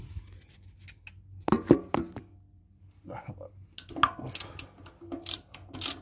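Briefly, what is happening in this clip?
Metal hand tools clicking and clattering as a socket wrench on a long extension loosens a spark plug from its well in a four-cylinder engine.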